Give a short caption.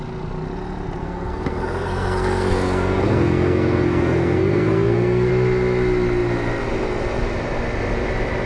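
GY6 scooter's single-cylinder four-stroke engine running under way, with wind noise on the microphone at road speed.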